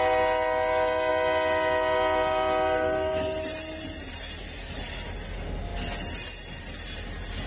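Union Pacific freight locomotive's air horn holding one long chord of several notes that cuts off about three and a half seconds in, over the rumble of the train. The train then rolls past with high-pitched wheel squeal.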